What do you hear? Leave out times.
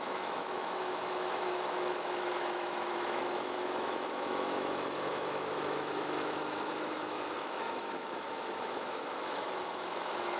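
Vehicle engine running steadily at road speed under a constant hiss, its pitch drifting gently up and down through the bends.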